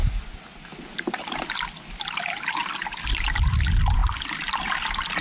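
Water trickling and splashing as a plastic bucket of muddy water holding small fish is tipped into a ditch and a hand releases the fish into it, with a couple of low muffled bumps at the start and about three and a half seconds in.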